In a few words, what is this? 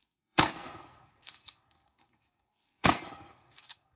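gunshots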